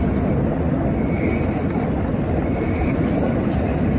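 Steady low rumble of wind buffeting the microphone on an open boat.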